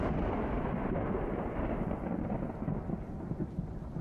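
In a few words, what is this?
thunder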